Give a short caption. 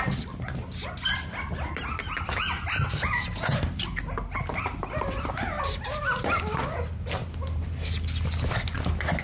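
A litter of young puppies whining and yelping in many short, high squeaks, with light clicks and taps among them.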